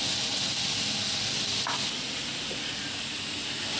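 Batter-coated snake gourd pieces deep-frying in hot oil, with a steady sizzle and hiss of bubbling oil. There is a brief clink about two seconds in, after which the sizzle is a little quieter.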